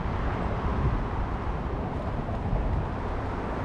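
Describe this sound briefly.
Street traffic noise heard from a moving bicycle: passing cars and a steady low wind rumble on the microphone.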